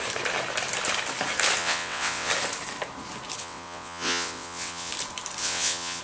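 Crispy seaweed thins crackling and crinkling as they are handled, in quiet irregular clusters of dry crackles.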